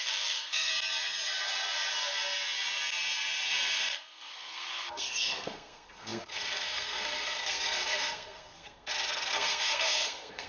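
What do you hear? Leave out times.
Corded angle grinder with a diamond blade grinding along the edge of a porcelain tile, cut dry: a steady high whine over a grinding hiss.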